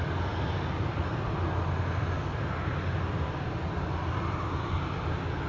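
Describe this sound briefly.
Boeing 737-700's CFM56-7B turbofan engines running at low thrust as the jet rolls slowly along the runway. The sound is a steady rumble with a rushing hiss above it, holding level with no spool-up.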